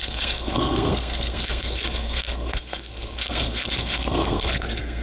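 Handling noise from a small camera being picked up and moved by hand: rustling and scraping with scattered clicks, and one sharp click a little under three seconds in.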